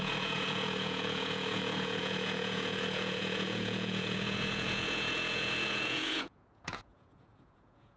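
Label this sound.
jigsaw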